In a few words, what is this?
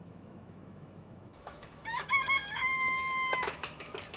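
chicken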